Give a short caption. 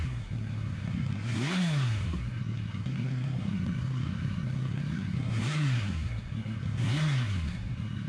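Triumph Speed Triple 1200 RS's inline-three engine idling through an SC Project CRT slip-on muffler.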